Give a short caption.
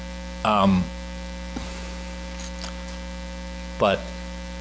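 Steady electrical mains hum, a low continuous buzz.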